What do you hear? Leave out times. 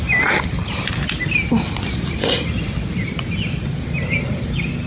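Outdoor background with birds chirping faintly in short calls, over a low steady rumble.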